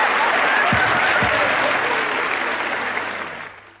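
Audience applauding, fading out near the end.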